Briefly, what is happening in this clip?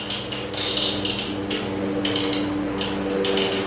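Small plastic parts of a snap-together robot model kit clicking and ticking as the head and helmet are moved and seated. About a dozen soft, irregular clicks over a faint steady low hum.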